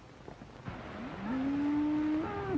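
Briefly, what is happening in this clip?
Cattle bawling in a herd being driven.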